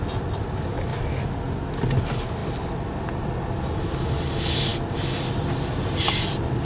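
Inside the cabin of a 2013 Ford Taurus SHO moving slowly: a quiet steady hum from its twin-turbocharged 3.5-litre EcoBoost V6 and the tyres. A few brief hissing rushes of noise come near the end.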